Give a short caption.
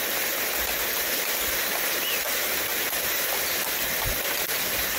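Light rain falling, faint: scattered, irregular drops ticking and pattering over a soft steady hiss.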